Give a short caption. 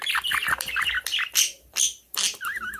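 Budgerigar chattering and warbling at its reflection in a small toy mirror.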